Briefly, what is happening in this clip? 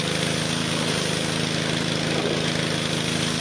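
Honda-engined gas pressure washer running steadily, its small engine humming under the hiss of the high-pressure water jet striking a window air conditioner unit.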